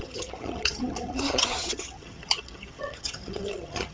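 Close-up chewing and biting of food, with irregular sharp crunches and wet mouth clicks.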